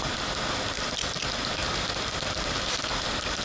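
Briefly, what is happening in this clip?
A ferret chewing and crunching a crumbly treat off a hard floor: a faint, irregular run of small clicks and crackles.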